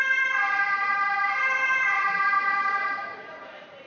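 Two-tone siren of an emergency vehicle, alternating between a lower and a higher pitch. It comes in suddenly and fades away over the last second or so.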